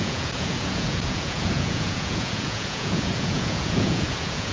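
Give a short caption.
Wind buffeting a nest camera's outdoor microphone: a low, uneven rumble that swells and eases in gusts over a steady hiss.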